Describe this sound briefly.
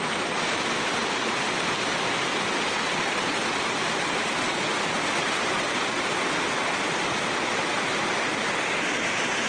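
Shallow rocky river rushing over boulders and stones: a loud, steady rush of water.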